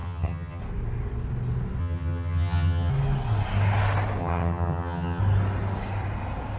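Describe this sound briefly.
Wltoys A959 1:18 RC buggy with a stock 390 brushed motor driving on asphalt.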